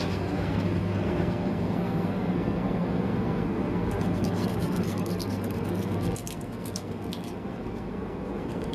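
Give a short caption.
Kitchen sound of running and dripping water over a steady low hum, with a few short clicks and knocks; the background changes abruptly a few times.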